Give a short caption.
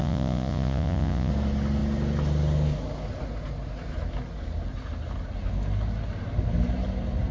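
Heavy diesel prime mover pulling a livestock crate trailer away and driving off.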